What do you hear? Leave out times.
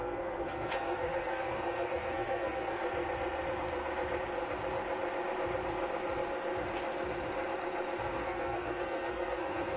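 Cine film projector running: a steady mechanical whirr with a fine, even clatter from the film transport, unchanged throughout.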